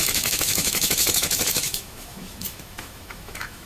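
A small cosmetic bottle, a Technic liquid illuminator, being opened by hand: a quick, even run of fine clicks for about two seconds, then a few scattered ticks.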